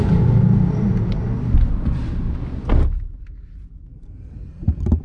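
Car door being shut from inside with one solid thud about two and a half seconds in. The outside noise is cut off at once, and a few small clicks follow in the quiet cabin.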